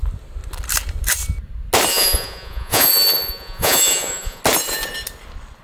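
CMMG Banshee AR pistol in 4.6x30mm, fitted with a muzzle brake, fired four times at a slow, deliberate pace, about a shot a second, while sighting in. Each shot is a sharp bang that rings out afterwards. A few lighter clicks come before the first shot.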